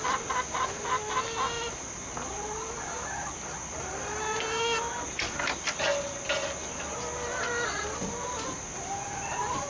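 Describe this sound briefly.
A flock of hens clucking and squawking as they are let out of the coop.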